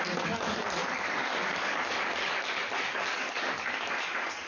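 Audience applauding, starting suddenly and beginning to die away near the end.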